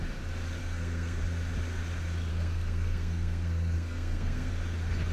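Tour boat's engines running steadily under way, a low drone, with a steady rush of wind and water across the open deck.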